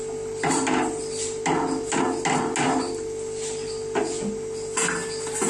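Spatula scraping and knocking against a stainless steel kadai as thick milk rice pudding is stirred, in short strokes about once a second, over a steady hum.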